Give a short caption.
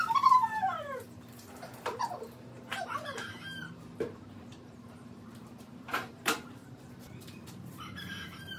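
Water poured from a plastic bucket onto hanging potted plants, with a few sharp knocks of the bucket. Animal calls sound several times in the background.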